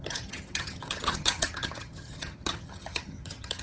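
Shiny vacuum-packed chip wrapper crinkling and crackling in the hands as it is squeezed and worked to empty it out, in many irregular little crackles.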